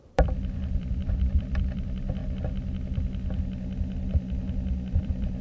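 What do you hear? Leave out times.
Electric trolling motor running, recorded underwater near its spinning propeller: a steady hum with a fast, even ticking whir.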